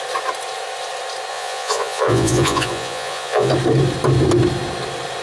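Knocks and thumps of lumber being handled against the bare wooden wall framing of a gutted travel trailer, in two short clusters about two and three seconds in.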